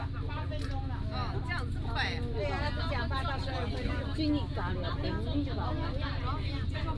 福澳碼頭, Nangan Township - In the cabin
In the cabin, Tourists